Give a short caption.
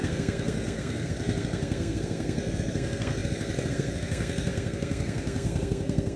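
A small combustion engine running steadily with a fast, even pulse.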